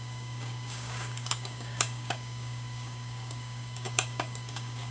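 A handful of short computer mouse and keyboard clicks in two small clusters, around one and a half seconds in and around four seconds in, over a steady low electrical hum.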